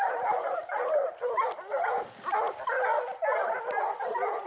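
Several dogs barking and yelping at once, a loud, continuous chorus of overlapping calls.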